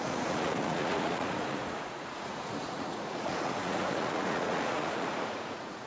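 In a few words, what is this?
ocean waves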